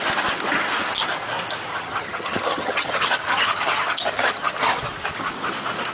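Dogs play-wrestling in sand: a string of short, irregular scuffles and dog noises with no steady rhythm.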